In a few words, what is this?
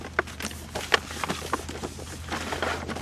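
bag rustling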